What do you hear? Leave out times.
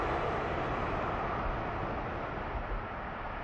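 A passenger train's coaches running past and receding, a steady rush of wheels on the rails that slowly fades and dulls. There are a few low thumps of wind on the microphone.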